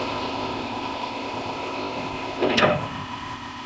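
Clamshell grab on a truck-mounted crane opening and dropping its load of coal onto the pile in one short rush about two and a half seconds in, over a steady mechanical hum.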